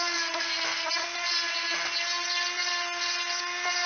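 Proxxon mini rotary drill running at one steady high-pitched whine, its bit boring into a plastic building-brick plate, with a few brief scratchy ticks as it cuts.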